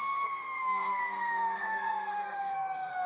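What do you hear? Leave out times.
Fire engine siren wailing, heard from inside the cab.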